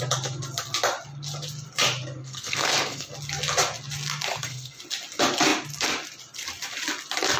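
Plastic wrap and packing tape being peeled and torn off a small cardboard parcel by hand, crinkling and ripping in irregular bursts.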